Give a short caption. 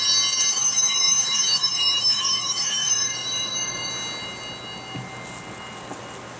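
An altar bell rung at the elevation of the host during the consecration.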